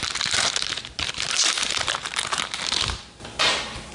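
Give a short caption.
Foil Pokémon booster pack wrapper being torn open and crinkled by hand.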